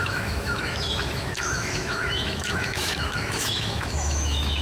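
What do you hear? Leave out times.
Many small birds chirping and calling in short, repeated phrases throughout, with scattered sharp clicks and smacks of someone eating with their hands.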